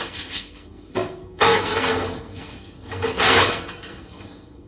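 Metal springform cake pan being set onto an oven's wire rack and slid in: scraping and clattering, with the loudest clunk about three and a half seconds in.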